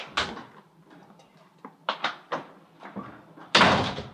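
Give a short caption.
A door being handled and opened.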